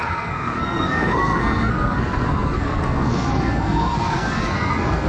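Riders on a Gyro Drop freefall tower screaming in the distance, several high, wavering cries overlapping and sliding up and down in pitch, over a steady rush of wind and outdoor noise.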